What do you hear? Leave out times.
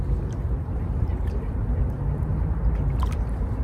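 Small lake waves lapping and splashing at the shoreline close to the microphone, with scattered little drips and gurgles over a steady low rumble.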